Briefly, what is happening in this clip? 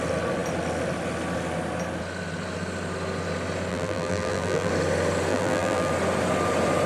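Diesel engine of a John Deere tractor running steadily under load as it pulls a McHale V660 round baler picking up a hay swath, with a thin steady whine over the engine note. It grows louder as the tractor approaches.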